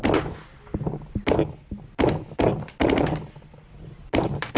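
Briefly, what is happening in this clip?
Paintball markers firing: sharp cracks, singly and in quick runs of two or three.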